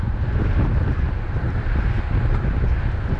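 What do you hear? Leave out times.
Wind rushing and buffeting over the microphone of a camera on a racing bicycle at speed, with a steady higher hiss over it and no engine note.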